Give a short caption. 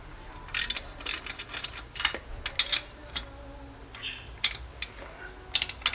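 Ratchet wrench with a 14 mm socket clicking in short irregular bursts as the cylinder head nuts of a 66cc two-stroke bicycle engine are worked loose.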